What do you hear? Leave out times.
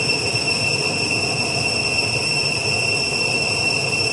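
Steady, unbroken high-pitched insect drone with a single fixed whine and higher overtones, from cicadas or crickets.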